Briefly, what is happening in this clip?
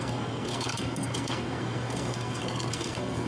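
Scattered small clicks and light clattering of items and payment being handled at a store checkout counter.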